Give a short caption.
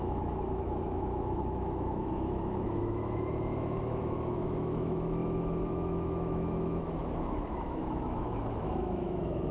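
Go-kart engine running hard and continuously, its pitch rising and falling as the kart speeds up and slows down.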